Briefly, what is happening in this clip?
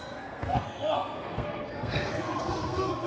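Basketball game in a gym: the ball bouncing on the hardwood court amid players and spectators calling out, all echoing in a large hall.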